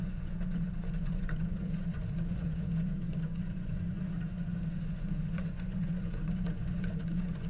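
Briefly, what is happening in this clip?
Fishing boat's engine running steadily: a constant low drone at an even pitch.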